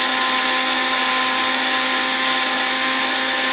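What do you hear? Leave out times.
Orpat 1200-watt mixer grinder running, grinding whole dry red chillies to powder in its small stainless-steel jar.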